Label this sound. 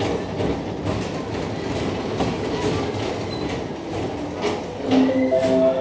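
people mover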